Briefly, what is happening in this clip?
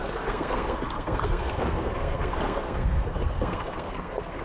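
Wind-driven choppy lake water lapping at the shore, with gusts of wind buffeting the microphone.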